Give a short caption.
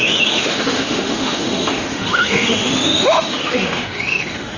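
Radio-controlled trucks driving on grass, their motors whining in high pitch glides that rise and fall as they speed up and slow down, over a steady rush of noise.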